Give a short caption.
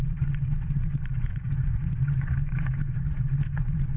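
Dog-drawn kart rolling over a gravel and snow track: a steady, loud low rumble from the wheels and frame that carries on unbroken.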